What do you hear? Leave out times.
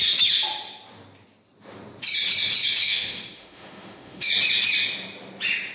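Indian ringneck parakeets calling.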